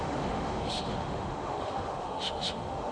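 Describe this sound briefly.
Outdoor nest-cam audio of short, high bird chirps scattered throughout.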